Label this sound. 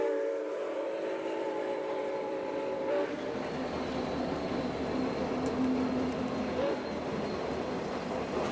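steam whistle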